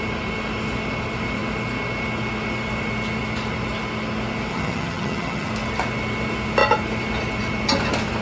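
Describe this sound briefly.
Truck-mounted Crushr dumpster compactor running with a steady hum and whine as its spiked roller drum is lowered.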